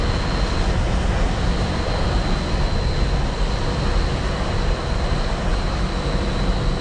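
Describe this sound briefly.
A vehicle driving along a dirt bush track, its engine and tyres on the gravel mixed with a steady low rumble of wind on the outside microphone.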